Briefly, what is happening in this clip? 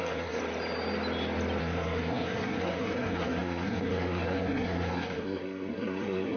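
A boat motor running steadily with a humming whine.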